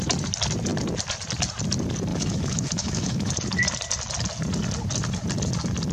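Hooves of many horses clip-clopping in a quick, irregular clatter as a mounted field walks and trots over a paved road and grass verge, over a steady low rumble. A single short high chirp sounds just before four seconds in.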